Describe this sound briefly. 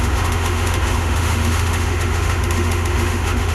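Cummins 855 six-cylinder diesel of a Versatile 800 tractor running loud and steady with no muffler fitted.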